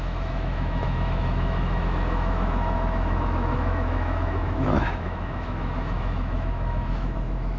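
Farm tractor's diesel engine running steadily at idle. About four and a half seconds in there is a short sharp sound, and after it the engine sound drops slightly.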